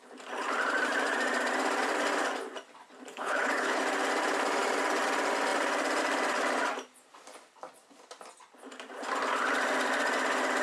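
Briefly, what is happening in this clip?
Domestic sewing machine stitching through the layers of a pinned quilt.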